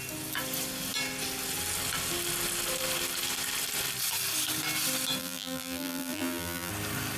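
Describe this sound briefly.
Wooden spatula stirring chopped tomatoes frying in oil in a stainless steel kadai: repeated sharp knocks and scrapes of wood on steel over a steady sizzle.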